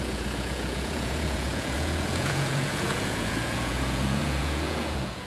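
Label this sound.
van engine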